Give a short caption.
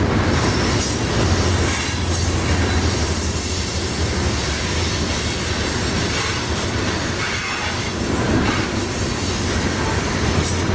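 Loaded coal cars of a freight train rolling steadily past at close range: a continuous rumble and rattle of steel wheels on the rails with irregular clacking, and a thin high squeal of wheels against the rail now and then.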